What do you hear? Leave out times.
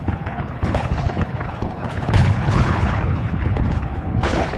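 Battle sounds: gunfire and blasts over a steady low rumble.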